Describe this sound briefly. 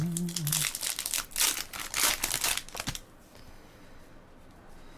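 Rapid crinkling and tearing of a 2016 Topps Chrome Baseball box and its foil card packs as they are torn open and handled.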